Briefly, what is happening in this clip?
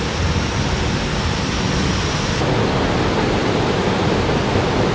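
Steady rush of water from a rocky mountain stream, its level and character changing abruptly a few times.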